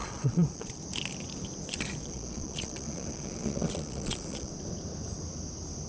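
Steady high-pitched chorus of insects, with a few sharp clicks and knocks, the loudest in the first half second and lighter ones scattered after.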